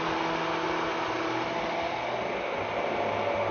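Hand-held immersion blender running steadily in a tall cup. It is whipping egg, mustard, gochujang and oil into an emulsified mayonnaise.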